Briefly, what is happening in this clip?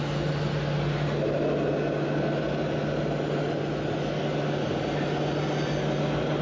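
Steady diesel-truck engine sound from a radio-controlled scale tipper truck's sound unit as it works.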